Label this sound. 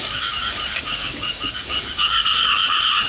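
frog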